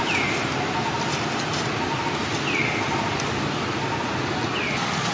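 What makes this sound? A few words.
monkey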